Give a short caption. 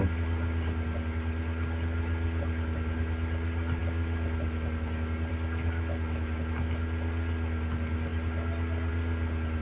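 Steady low electrical hum.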